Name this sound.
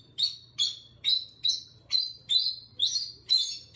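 cockatoo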